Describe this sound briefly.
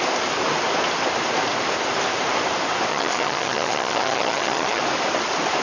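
Steady rain falling, an even, unbroken hiss of drops that neither builds nor eases.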